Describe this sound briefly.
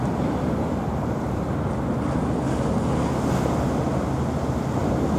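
Steady wind buffeting the microphone over the wash of a choppy sea, with no distinct engine note.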